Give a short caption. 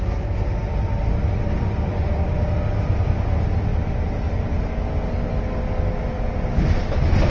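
Inside an Irisbus Crealis city bus under way.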